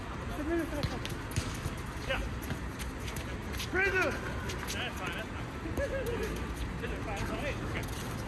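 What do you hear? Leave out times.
Futsal ball being kicked and bouncing on a hard outdoor court during play.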